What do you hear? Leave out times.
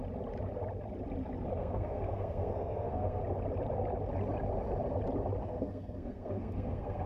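Steady muffled underwater rumble with gurgling air bubbles, heard through a camera's waterproof housing.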